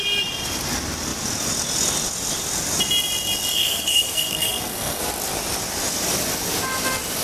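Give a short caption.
Busy city road traffic: cars, scooters and motorcycles running past.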